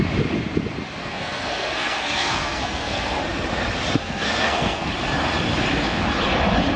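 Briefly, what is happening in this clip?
Twin-engine jet airliners climbing out at takeoff power.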